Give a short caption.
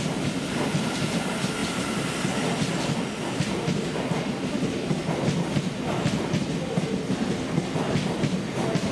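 Passenger train running on rails: a steady rumble with rapid clicking of wheels over the track, and a thin high squeal that comes and goes.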